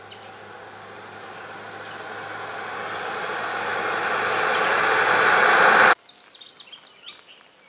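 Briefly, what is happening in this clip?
A box truck's engine and tyres grow steadily louder as it drives up the road.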